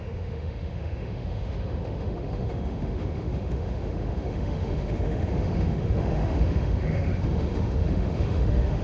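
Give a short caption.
Freight train's coal hopper cars rolling past, a steady noise of steel wheels on rail.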